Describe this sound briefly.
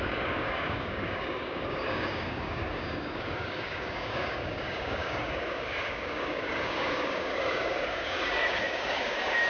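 Antonov An-124's four D-18T turbofan engines, a steady jet noise growing louder as the aircraft nears.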